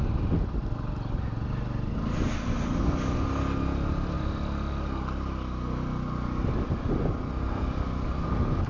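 A loaded 150cc motorbike's engine running under way. Its pitch rises about two seconds in, then holds steady.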